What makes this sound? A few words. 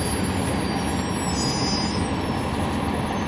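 bus engine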